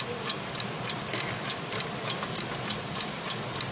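Steady, evenly spaced mechanical ticking, several ticks a second, like a clock.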